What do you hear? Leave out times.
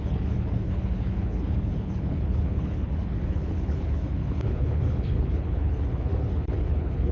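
Steady low rumble of a large motor yacht's engines running in harbour, with no change in pitch or level.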